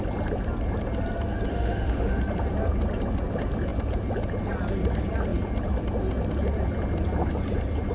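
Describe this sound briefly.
Steady trickling water noise from an aquarium tank's aeration or filter.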